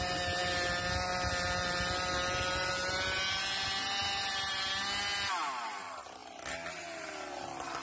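Freshly ported McCulloch Pro Mac 610 two-stroke chainsaw cutting through a log at steady high revs under load. A little past halfway the engine speed drops away as the saw comes out of the cut, then climbs again near the end.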